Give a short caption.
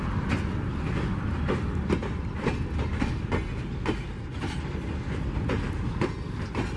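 A long string of empty steel mineral hopper wagons rolling past close by: a steady rumble from the wheels, with rapid clicking and clatter as they cross the rail joints.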